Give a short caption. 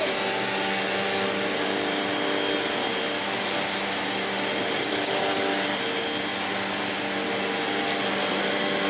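Hoover Elite Rewind Plus upright vacuum cleaner running steadily on a hard floor, with a few sharp clicks and rattles as it sucks up pieces of cereal.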